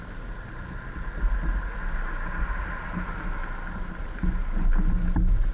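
Rolling noise of an e-bike picked up by a bike-mounted camera: a steady low rumble with a faint hum that swells in the middle, then a few short knocks and rattles near the end.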